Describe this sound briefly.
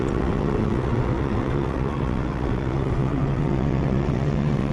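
Steady running noise of an idling semi-truck engine with a constant thin whine over it.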